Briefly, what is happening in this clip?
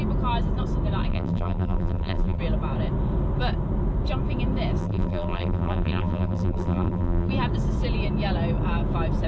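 Steady in-cabin drive noise of a McLaren 570S Spider cruising with the roof up: its twin-turbo 3.8-litre V8 and road noise as an even low rumble, with two people talking over it.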